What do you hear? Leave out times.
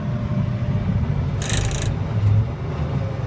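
Caterpillar 950 wheel loader's diesel engine running steadily, heard from inside the cab.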